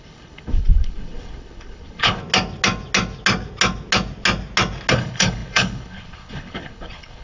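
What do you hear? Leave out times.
A hand tool striking metal at the front suspension of a 1997 Nissan Pathfinder, working parts loose to free the CV axle.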